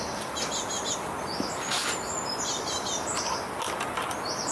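Birds chirping and singing in the background, with two or three short sharp clicks from a plastic fuel bottle being handled.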